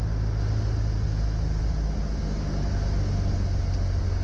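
Cessna 172 Skyhawk's piston engine and propeller running steadily at low power, heard from inside the cabin with airflow noise, as the plane floats just above the runway in the landing flare.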